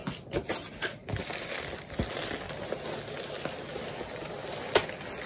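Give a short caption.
Hands tearing open a taped cardboard shipping box: packing tape ripping, and cardboard flaps rustling and crinkling.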